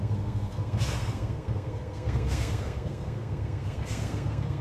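Yamaha Lexi scooter engine idling too low, under its normal 1400–1600 rpm: a steady low throb, with a short hiss recurring about every second and a half. A fault typically traced to the idle speed control (ISC).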